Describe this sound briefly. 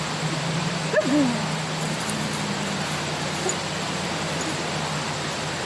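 A German Shepherd dog giving a few short, high whines.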